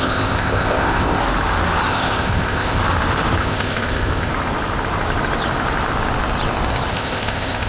Poznan, balcony - crickets and lawn mower
a whole field behind the apartment building swarmed with crickets. a lawn mower to the right. morning city ambience.